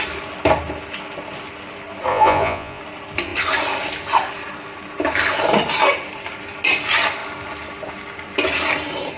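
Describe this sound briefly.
A metal spatula scraping and knocking against a large metal kadai while chicken pieces in masala are stirred and turned, in irregular strokes with a few sharp clinks.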